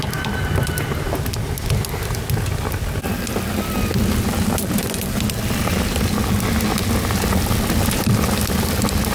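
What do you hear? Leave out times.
Soft taps and rustles of thin dough strips being lifted and handled on a wooden board, with a few short high calls in the background. Later a steady low hum sets in while the strips are laid over reed sticks in a steaming pot.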